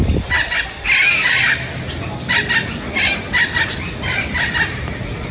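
Birds calling in a scatter of short calls, loudest about a second in.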